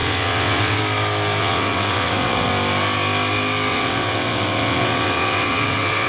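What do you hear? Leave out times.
A burnout car's engine running hard at high revs.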